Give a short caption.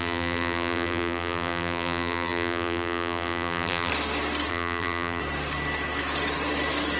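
Hoover Convertible U4101 upright vacuum running on carpet: a steady motor hum with a high whine.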